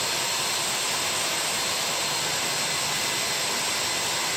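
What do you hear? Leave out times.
Wall-mounted Milwaukee core drill running steadily, its core bit cutting into the concrete wall. A loud, unchanging motor-and-grinding noise with a faint steady whine.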